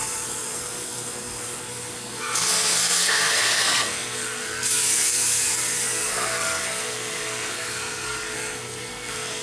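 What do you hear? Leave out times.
Woodworking machinery on a wooden cable drum production line, running with a steady hum and broken by several short, loud bursts of machining noise.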